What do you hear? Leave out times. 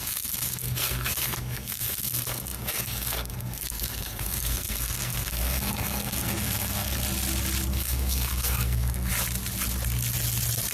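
Crunchy, foam-bead-filled slime being stretched, squeezed and pressed by hand, crackling and popping with many small clicks.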